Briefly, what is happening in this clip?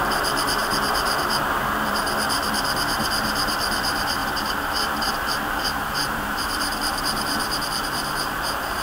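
Felt-tip marker scratching and rubbing on sketchbook paper as a black area is coloured in, in stretches that come and go, over a steady hiss.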